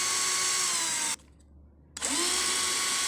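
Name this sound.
electric screwdriver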